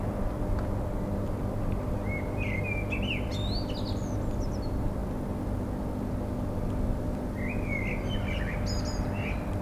Niederaußem, powerplant - transformer station
hum and buzz of transformer station at powerplant Niederaußem near Cologne